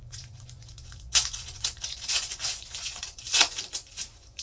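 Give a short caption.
Foil trading-card pack wrapper crinkling and being torn open.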